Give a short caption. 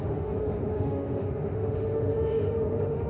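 Z2N electric multiple unit (motor car Z 20851) running under power: a steady rumble with a whine of a few tones that rise slowly in pitch as the train gathers speed.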